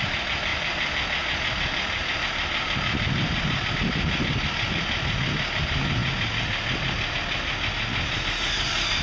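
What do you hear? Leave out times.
Refrigerated box truck running at a steady idle.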